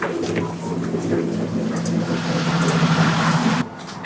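A steady engine hum, with a rising rush of noise over the last two seconds, cut off suddenly just before the end.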